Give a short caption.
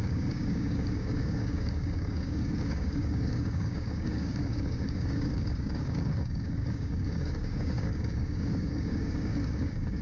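Honda CB500X's parallel-twin engine running at a steady highway cruise, with heavy, even wind noise rushing over the microphone.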